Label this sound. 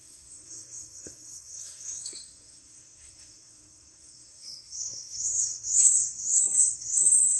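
animal calls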